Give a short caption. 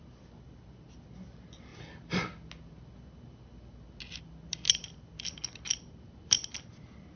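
Steel bolt, flat washer and lock washer clicking and clinking against the steel cup of a neodymium fishing magnet as the hardware is handled and fitted. Short clicks come now and then.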